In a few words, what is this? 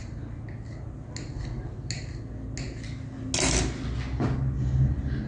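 hands on countertop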